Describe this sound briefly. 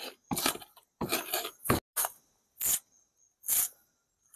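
A stone pestle (ulekan) grinding red chilies on a wooden board.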